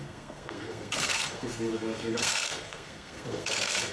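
Camera shutters firing in quick bursts of rapid clicks, three bursts about a second and a quarter apart, each lasting about a third of a second.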